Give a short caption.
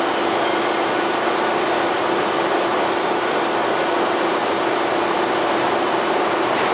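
Steady, loud machinery noise of a steel forging works.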